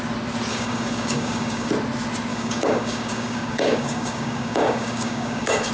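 Five sharp knocks about a second apart, made by dough being pressed into a metal muffin tin on a stone counter, over a steady low hum.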